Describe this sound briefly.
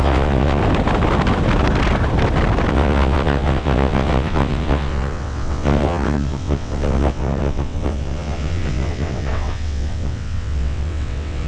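Heavy wind buffeting on a helmet-mounted camera microphone during a motorcycle ride, with the motorcycle's engine running faintly underneath.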